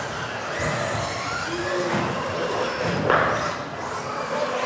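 Several 1:10 electric off-road RC buggies racing: their motors whine, rising and falling in pitch as they accelerate and brake, over the hiss of the tyres. A sharp knock a little past three seconds in is the loudest moment.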